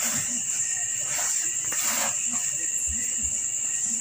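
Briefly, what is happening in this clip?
Steady high-pitched trill of night insects.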